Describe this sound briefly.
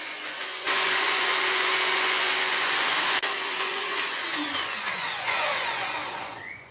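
Electric buffing wheel running with a steel knife blade held against it: a steady motor hum under a harsh hiss of polishing.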